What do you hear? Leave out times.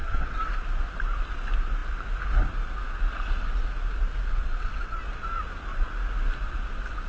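Water sloshing and lapping around an inflatable two-person kayak as it is paddled with a double-bladed paddle, under a steady low rumble.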